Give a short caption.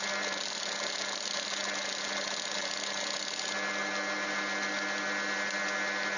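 Industrial sewing machine running steadily, its electric motor humming evenly while stitching through layered leather coaster discs.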